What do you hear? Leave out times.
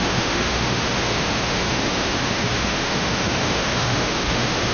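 Steady, even hiss of radio static with no signal or voice on it.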